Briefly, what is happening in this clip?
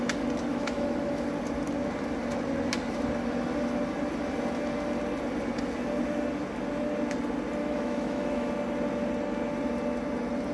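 Diesel engine of an HSM 405H forest harvester running steadily.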